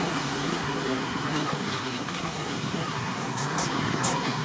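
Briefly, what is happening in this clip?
Steady outdoor background noise like distant road traffic.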